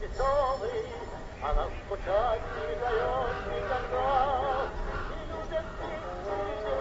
Gruta, Lithuania
in the park of soviet sculptures